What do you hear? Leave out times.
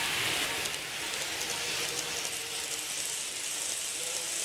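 N-gauge model electric train running on the track, its motor and gears whirring with the wheels clattering on the rails.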